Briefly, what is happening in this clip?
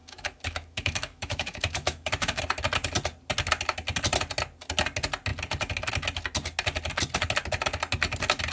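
Rapid, continuous typing on an iMAGiC G-Keyboard II Echo plunger-switch keyboard, a dense run of key clicks broken by a few short pauses.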